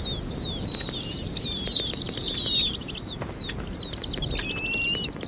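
Snowy owl owlets calling for food: many thin, high squealing calls that slide down in pitch, some breaking into quick chattering trills, over a low steady rumble.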